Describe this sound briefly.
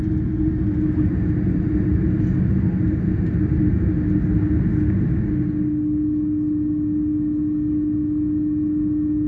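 Airbus A310 cabin noise while taxiing: a steady low rumble with a constant mid-pitched hum from the idling jet engines and cabin air.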